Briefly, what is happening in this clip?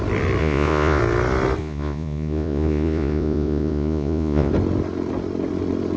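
Small motorcycle engines running under way, heard from a moving bike, their note rising and falling with throttle and gear changes.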